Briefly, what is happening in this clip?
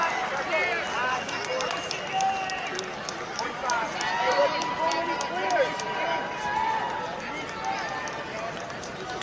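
Arena crowd noise: indistinct chatter and scattered shouts from the stands, with short squeaks of wrestling shoes on the mat as the wrestlers move on their feet.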